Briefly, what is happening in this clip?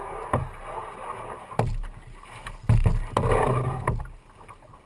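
Double-bladed kayak paddle strokes: the blades dipping and splashing in the water, water dripping off them, and a couple of sharp knocks, as of the paddle against the plastic hull.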